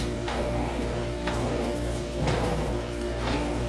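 Low steady hum with a few faint, soft clicks and taps from fried eggplant slices being picked up off a plate and laid into a ceramic baking dish.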